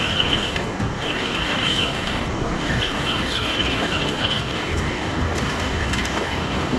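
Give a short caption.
Steady rush of a fast, storm-swollen river.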